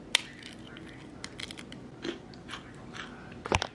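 Crisp air-fried tortilla chips snapping and crunching as they are picked up and bitten: scattered sharp crackles, with the loudest crunches near the end.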